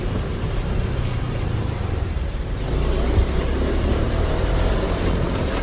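Motorcycle running on the road, its engine heard under a steady low rumble of wind on the microphone; the engine note grows a little stronger about halfway through.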